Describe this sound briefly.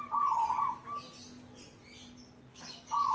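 Zebra dove (perkutut) cooing.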